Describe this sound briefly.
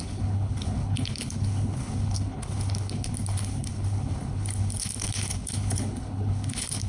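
Clear plastic protective film crinkling and tearing as it is peeled off a stainless steel watch bracelet and its clasp, with a few sharp clicks.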